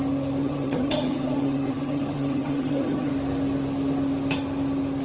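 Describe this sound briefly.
Kai pathiri frying in hot oil in an iron kadai, the oil bubbling over a steady hum.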